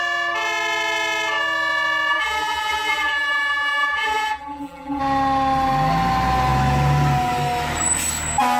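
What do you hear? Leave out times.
Fire engine sirens. A two-tone hi-lo horn alternates steadily throughout.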